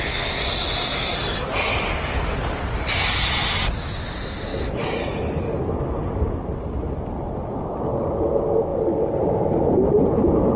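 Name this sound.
scuba regulator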